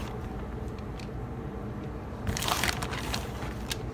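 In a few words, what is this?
plastic bag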